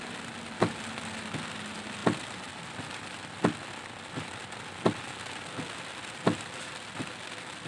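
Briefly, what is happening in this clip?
Heavy rain pattering on a car's windshield and body, heard from inside the car.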